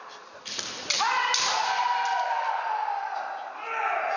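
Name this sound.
kendo bout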